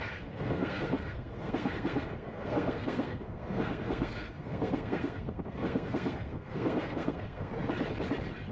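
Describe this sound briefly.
A Class 60 diesel-hauled train of coal hopper wagons passing directly over a camera set between the rails.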